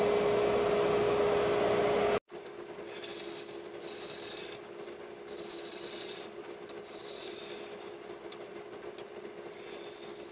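Harbor Freight 34706 wood lathe running with a steady hum while a bowl gouge cuts the outside of a spinning olivewood bowl. The gouge scrapes in repeated passes of about a second each. A little over two seconds in, the sound drops suddenly to a quieter level and the passes carry on.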